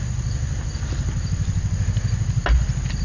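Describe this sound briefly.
A wooden baton striking the spine of a Cold Steel Bushman fixed-blade knife to split a piece of wood on a chopping block.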